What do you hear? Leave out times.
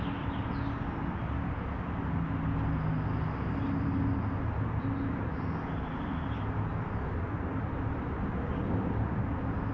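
Outdoor backyard ambience with a steady low rumble.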